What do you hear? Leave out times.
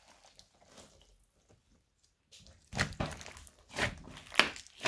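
Thick slime squished, pressed and folded by hand, making sharp pops and clicks.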